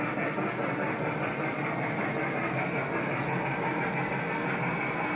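G-scale MTH Big Boy model steam locomotive running past, a steady, noisy running sound of its steam effects and wheels rolling on the track.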